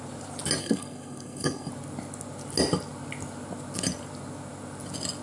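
Eating sounds: a handful of short clicks and smacks spread a second or so apart, with a metal fork tapping on the plate in the later part.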